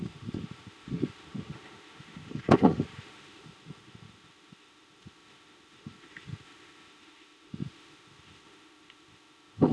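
Wind buffeting the microphone in irregular low gusts, heaviest in the first few seconds and again near the end, with one sharp knock about three seconds in.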